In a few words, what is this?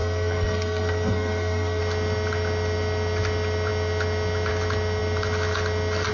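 twisty puzzle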